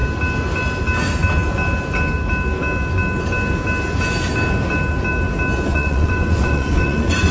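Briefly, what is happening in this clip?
Freight cars of a BNSF mixed freight train rolling past at speed: a steady rumble of steel wheels on rail.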